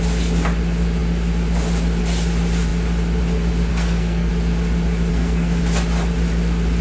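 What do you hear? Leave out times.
Steady low hum of a room air conditioner.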